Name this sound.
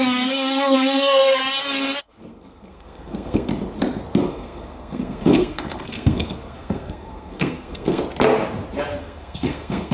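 multi-tool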